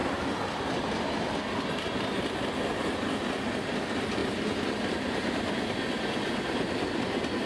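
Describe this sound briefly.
Empty covered grain hopper cars of a freight train rolling past: a steady rumble of steel wheels on rail, with fine rapid clicking from the wheels over the track.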